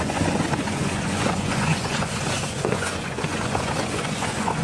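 Dual-shaft industrial shredder running with a steady low hum and scattered cracks as its hooked blades tear a car tire apart.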